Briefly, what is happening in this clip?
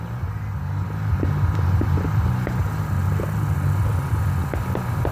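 Fireworks going off, about a dozen sharp, scattered bangs at irregular intervals.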